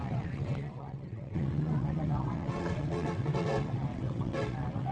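Crowd voices and nearby motorbike traffic: an engine starts running steadily about one and a half seconds in, louder than before, with horn-like tones over it.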